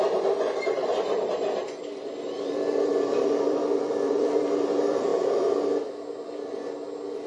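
Scale RC hydraulic excavator's pump running with a steady whirring hum. It swells for a few seconds mid-way as the arm and bucket move, then drops back about six seconds in.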